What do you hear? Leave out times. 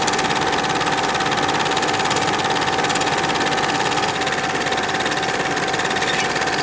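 8 mm film projector running: a steady mechanical whirr and rattle with a constant whine, unchanged throughout.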